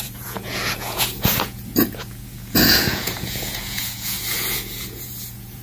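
Handling noise: a run of light clicks and rustles, then one loud, sudden burst of noise about two and a half seconds in that fades out over the next two seconds, over a steady low hum.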